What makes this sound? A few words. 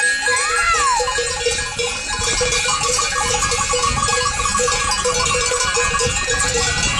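sheep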